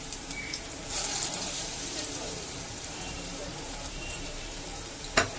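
Battered ivy gourd leaf fritters deep-frying in hot oil in a wok, a steady sizzle. A few sharp clicks near the end.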